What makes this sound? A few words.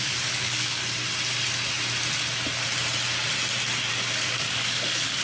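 room tone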